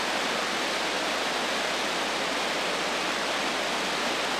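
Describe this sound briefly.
Buttermilk Falls' cascade rushing in full flow: a steady hiss of falling water.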